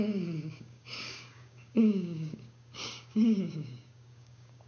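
A woman's voice crying out three times in prayer, each cry short and falling in pitch, with sharp breaths in between. A faint steady hum sits underneath.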